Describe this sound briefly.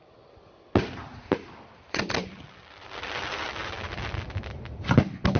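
Consumer aerial firework shells launching from mortar tubes and bursting in an irregular string of sharp bangs, some in quick clusters.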